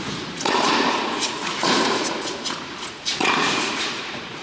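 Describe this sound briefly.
Tennis rally.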